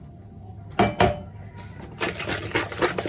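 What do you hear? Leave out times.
Kitchen handling sounds.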